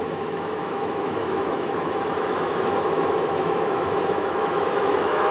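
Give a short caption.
Road and tyre noise from a car, heard from inside through a dashcam: it builds as the car pulls away, holds steady at speed.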